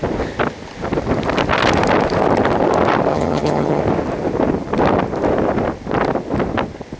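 Storm-force gusting wind buffeting a helmet-mounted camera's microphone, with heavy rain falling, in loud irregular surges and brief lulls shortly after the start and just before the end.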